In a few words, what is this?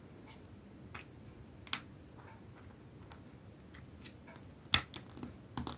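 LEGO bricks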